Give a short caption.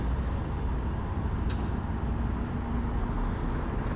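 Road traffic at an intersection: cars passing.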